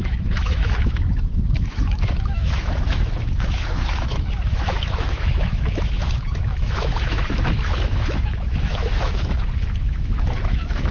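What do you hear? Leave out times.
Wind buffeting the microphone in a steady low rumble.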